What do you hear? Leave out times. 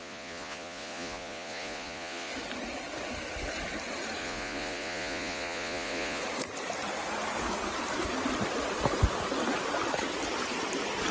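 Shallow stony river running over a gravel riffle, growing steadily louder as it is approached.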